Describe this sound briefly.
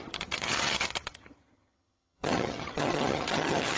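Aerial fireworks going off.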